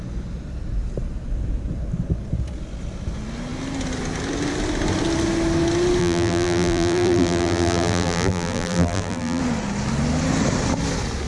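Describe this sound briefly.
Off-road 4x4 engines, a Toyota Land Cruiser 80's 4.2-litre turbodiesel and a Mitsubishi Pajero Mk3, revving as they pull through deep mud.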